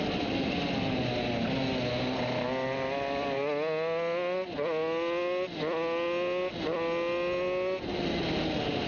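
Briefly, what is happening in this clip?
Shifter kart's two-stroke engine at racing speed, revving up through the gears.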